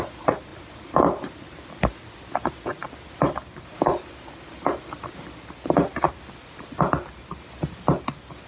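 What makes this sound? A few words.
pop-it toy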